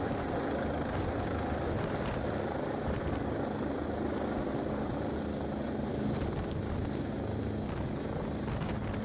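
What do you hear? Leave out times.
Helicopter descending low overhead to land, its rotor and engine noise loud and steady.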